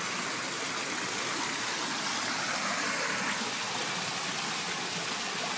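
Torrential rain falling on a swimming pool and patio, with rainwater spilling over the pool's rock edge into the water: a steady rushing hiss.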